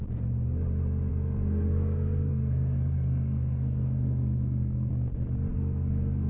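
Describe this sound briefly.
Motorcycle engine running as the bike is ridden, recorded raw with no wind noise; its pitch steps and glides a few times with throttle and gear changes.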